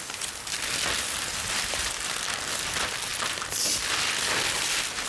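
Plastic greenhouse film crinkling and rustling as a muddy sheet of it is handled and pressed against a polytunnel, in a string of short crackles that are loudest a little past the middle.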